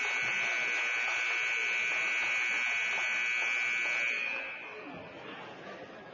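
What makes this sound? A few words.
buzzer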